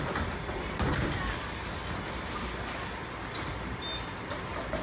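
Low, steady rumble of a bowling ball rolling down a wooden lane in a bowling alley. One loud knock comes about half a second in.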